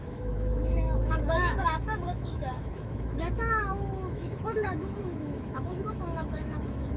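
Low rumble of a car's engine and tyres heard from inside the cabin while driving in traffic. It swells about half a second in, under snatches of indistinct talking.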